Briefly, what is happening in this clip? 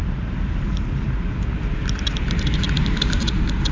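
Car cabin noise while driving: the engine and tyres run with a steady low rumble.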